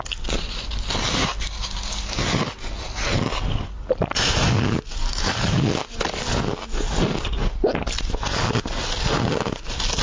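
Close-miked biting and chewing of large clumps of freezer frost: dense, repeated crisp crunching that goes on bite after bite.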